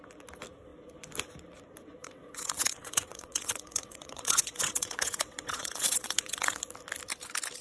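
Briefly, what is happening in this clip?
Crinkling plastic wrap and small paperboard boxes being handled and opened.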